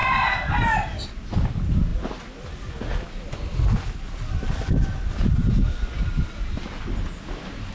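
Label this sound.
rooster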